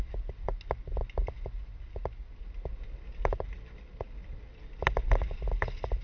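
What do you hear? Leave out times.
Mountain bike rattling and clattering as it rides over a rough dirt trail, with a low wind rumble on the microphone.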